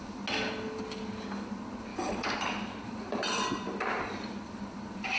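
Sparse clinks and knocks of struck hard objects, a handful in all, several ringing on briefly at one pitch; the last, near the end, rings longest.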